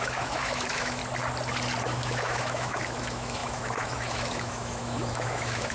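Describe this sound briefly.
River water splashing and sloshing in irregular bursts, over a steady low hum.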